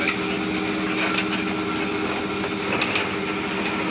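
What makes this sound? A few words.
boat engine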